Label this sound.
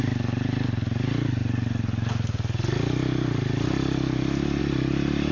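dirt bike engine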